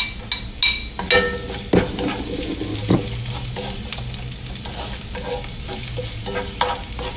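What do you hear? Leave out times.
Chopped garlic sizzling in hot olive oil in a nonstick frying pan while it is stirred with a wooden spatula.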